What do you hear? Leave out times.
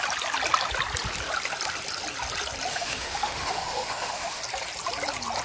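Canal water flowing steadily.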